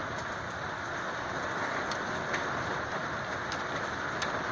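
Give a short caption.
Rain falling steadily during a thunderstorm, an even hiss, with frequent sharp taps of drops striking a hard surface scattered throughout.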